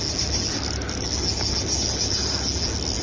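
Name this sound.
fishing reel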